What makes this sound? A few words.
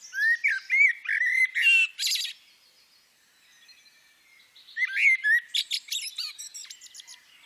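songbird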